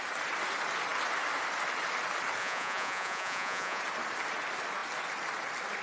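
Large audience applauding, a dense, steady clapping that eases off slightly near the end.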